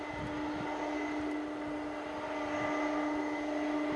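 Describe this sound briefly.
Jet engines of a Boeing 767-300ER on the takeoff roll.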